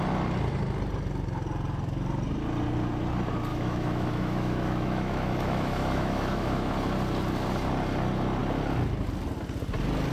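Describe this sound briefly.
Three-wheeler ATV's small engine running while being ridden, its pitch rising and falling with the throttle.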